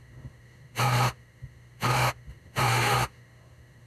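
Vacuum pump of an Aoyue 8800 desoldering gun triggered in four short buzzing bursts about a second apart, the last one longest, sucking molten solder off a circuit board joint through the heated nozzle.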